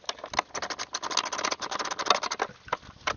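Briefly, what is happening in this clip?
Irregular clicks, knocks and light metal clatter, with rustling between them, as hands handle parts and covers on a portable bandsaw mill's engine.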